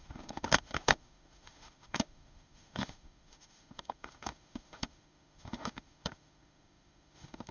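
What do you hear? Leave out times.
Handling noise from a handheld camera and movement through dry grass and volcanic rock: irregular clicks, crackles and scrapes.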